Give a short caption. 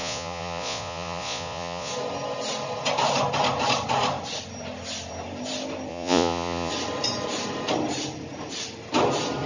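Sawmill machinery running and sawing wood, a steady mechanical whine whose pitch shifts several times.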